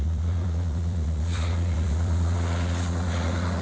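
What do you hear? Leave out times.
Chevrolet K5 Blazer's engine running at low, steady revs as the 4x4 crawls over rough forest ground, with a couple of faint clicks.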